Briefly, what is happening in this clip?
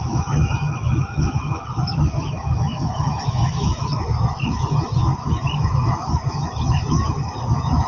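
GEU-40 diesel-electric locomotive idling with a standing train: a steady low engine rumble.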